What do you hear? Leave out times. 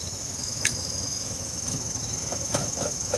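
Crickets trilling steadily, with a few scattered light clicks and knocks.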